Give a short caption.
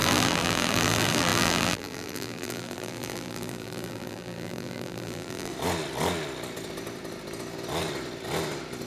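60cc two-stroke gas engine driving a converted Milwaukee impact wrench.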